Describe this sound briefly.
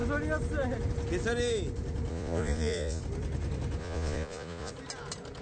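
Boat engine running steadily with a low rumble, with short bits of voices over it.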